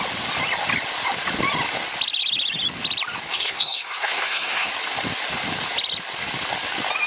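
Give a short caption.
Waterfall water rushing in a steady hiss.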